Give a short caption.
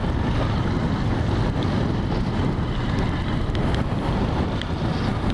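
Continuous wind buffeting on the microphone over a motorcycle engine running at steady road speed, making a loud, unbroken low rumble.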